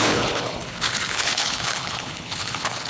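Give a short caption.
Clear plastic bag being pulled and peeled off a large slab of raw beef, crinkling and rustling in irregular bursts.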